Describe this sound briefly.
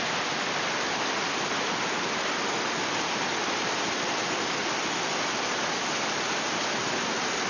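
Small waterfall cascading over mossy rock ledges, a steady rush of falling and splashing water.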